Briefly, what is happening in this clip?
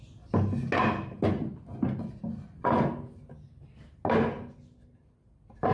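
Wooden boards set down one after another on a table saw's metal top: about seven sharp wooden knocks, each dying away briefly.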